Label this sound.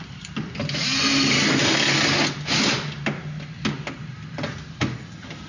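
power drill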